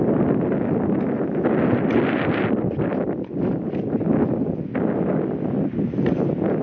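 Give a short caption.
Wind buffeting the microphone, a steady rumbling noise, with many short knocks scattered through it.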